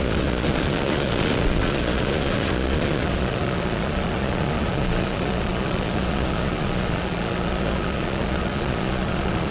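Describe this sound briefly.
Steady outdoor rumble of street traffic noise with wind on the microphone.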